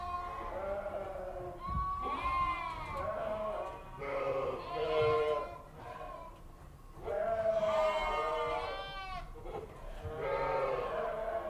Mas-Saint-Chély, France - 3 o'clock in the barn
It's 3AM. The night is very cold. I'm trying to sleep in the barn. Lambs were recently removed to another cowshed. Alls sheeps are shooting, because of the removed lambs. There's no moment it stops. How do these animals find a breather ?